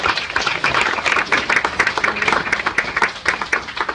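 A roomful of people applauding: dense, loud clapping that begins to die away near the end.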